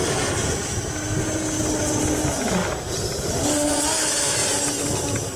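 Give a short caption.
Electric motors and propellers of a V-tail quadcopter buzzing steadily in flight.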